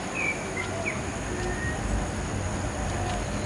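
A few short bird chirps over steady rural outdoor background with a high, even hiss.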